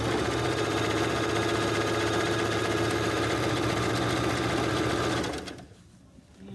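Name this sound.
sewing machine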